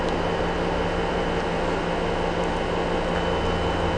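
Steady background hiss with a faint electrical hum and no distinct events: room tone.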